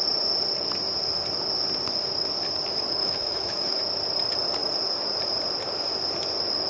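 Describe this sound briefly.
A steady, unbroken high-pitched insect trill, with faint scattered clicks from a cat crunching dry kibble off a plate.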